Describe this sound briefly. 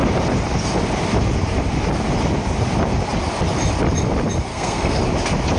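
Train running at speed, heard from aboard: a loud, steady rumble of wheels on the rails.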